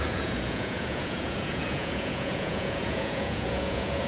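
Steady city road traffic noise with a low engine rumble from passing buses and cars.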